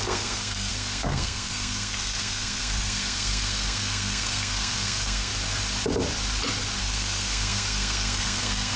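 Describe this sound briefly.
Chopped onions frying in oil in a frying pan, sizzling steadily, with a wooden spatula clicking and scraping against the pan as they are stirred.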